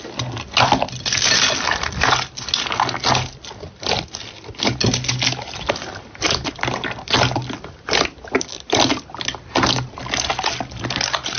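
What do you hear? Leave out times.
Pale blue slime mixed with white foam beads being kneaded, squeezed and poked by hand.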